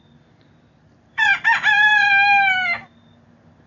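A bantam (garnisé) rooster crowing once, for about a second and a half: a short broken opening, then a long held note that dips slightly in pitch at the end.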